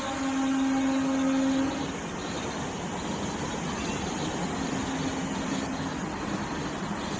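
A passing express train's horn drops in pitch at the start and cuts off about one and a half seconds in, coming back faintly later. Throughout, the coaches make a steady loud rushing noise as they run through the station at speed.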